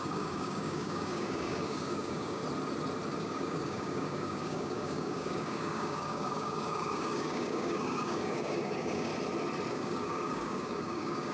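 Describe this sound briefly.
Propane weed-burner torch burning steadily with a loud, even hiss.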